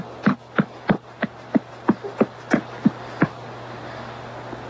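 A hand patting a baby in a steady rhythm, about three pats a second, stopping about three and a half seconds in, over a low steady hum.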